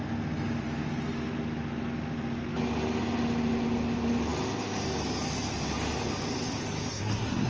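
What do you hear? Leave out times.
Diesel engine of a JCB telescopic handler running steadily.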